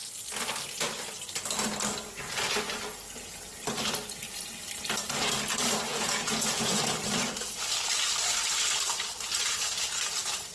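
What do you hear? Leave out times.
Kitchen tap running into a stainless steel bowl of live whelks in a steel sink, with many short clacks as the shells are rubbed and knocked together to scrub off slime and dirt.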